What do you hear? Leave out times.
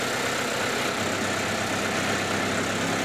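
Crawler down-the-hole drilling rig's engine running steadily at one speed: a constant low drone under a broad hiss.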